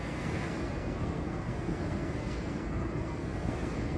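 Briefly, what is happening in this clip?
A train running by on the track, a steady, even rumble with no single loud event.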